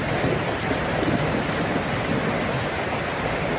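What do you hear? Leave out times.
Heavy rain falling steadily, with low rolling thunder rumbling underneath.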